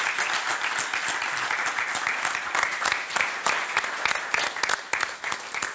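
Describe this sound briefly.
Audience applauding.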